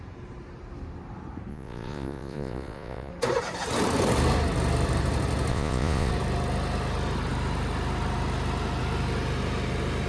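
Gasoline engine of a Lincoln Ranger 305G welder/generator being started: it catches with a sudden burst about three seconds in, then runs steadily and loudly.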